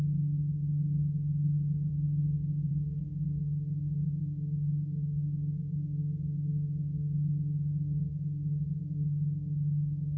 Old Concrete Rd, Penrith, UK - Wind in wires
Wind in electricity wires. recorded with 2x hydrophones